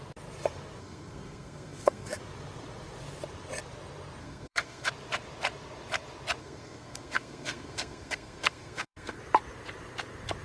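A few scattered sharp knocks as a cleaver slices vegetables over a wooden mortar, then a wooden pestle pounding salad in the wooden mortar: steady, sharp knocks about three a second.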